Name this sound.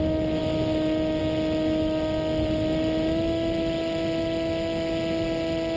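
electric motor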